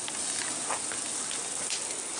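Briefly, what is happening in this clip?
Steaks sizzling on a hot barbecue grill: a steady hiss with small crackles and pops of fat.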